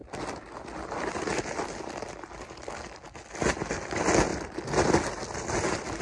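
Clear plastic packaging bag crinkling as it is handled, a continuous irregular crackle that gets louder about halfway through.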